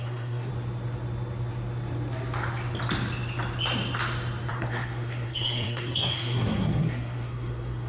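Table tennis rally: the ball clicks sharply off the rackets and the table in a run of quick pings from about two and a half seconds in until about six and a half seconds in. A steady low hum runs underneath.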